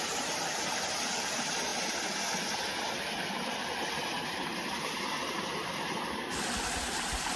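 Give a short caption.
Steady, loud rush of falling water.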